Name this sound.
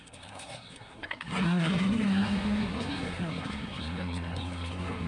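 vehicle engine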